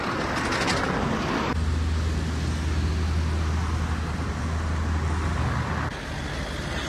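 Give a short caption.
Road traffic: cars passing on the street one after another, their noise swelling and fading, with a low engine hum. The background changes abruptly several times.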